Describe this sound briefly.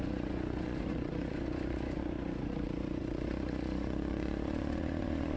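Yamaha WR450F dirt bike's single-cylinder four-stroke engine running under way on a gravel track, its note rising and falling repeatedly.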